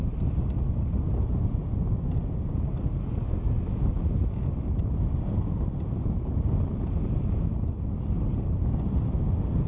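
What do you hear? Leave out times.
Loud, steady wind buffeting the microphone, with a few faint brief ticks.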